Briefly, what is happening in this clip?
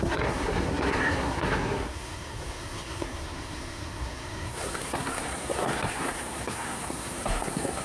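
Footsteps of hikers walking on a dirt mountain trail, uneven steps with rustling as they brush through tall grass.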